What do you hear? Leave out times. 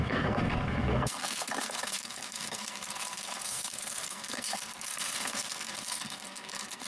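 Christmas wrapping paper crinkling and rustling as a box is wrapped, with many small clicks and rips.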